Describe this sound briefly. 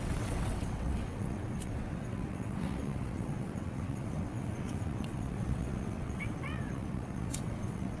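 Tabby cats meowing up close.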